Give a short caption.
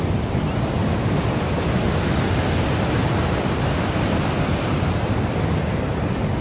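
Steady rush of water spilling over a river dam, with wind on the microphone.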